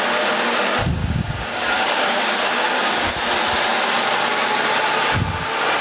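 Rivett metal lathe running fast, spinning a bare 8-inch Cushman four-jaw chuck body: a steady whirring hiss of motor, headstock and spinning chuck. It is spun to fling rinse water out of the chuck. Two brief low thumps come about half a second in and again near the end.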